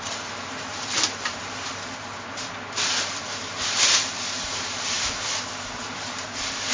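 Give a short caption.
Carbonara cream sauce simmering in a frying pan on a gas stove, with irregular soft pops and sputters over a steady low hum.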